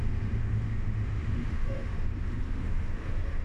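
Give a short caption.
Scania OmniLink city bus heard from inside: the diesel engine and running gear give a steady low rumble that swells several times, with light rattles and a few faint tones that slide up and down.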